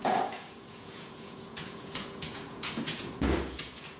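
A dish knocks down inside a wooden kitchen cabinet, then a few light clicks, and about three and a half seconds in the cabinet door bangs shut, the loudest sound, pushed closed by a dog.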